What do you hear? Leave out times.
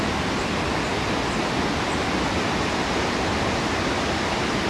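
Steady rushing of the fast-flowing Danube, an even hiss with no rhythm or changes.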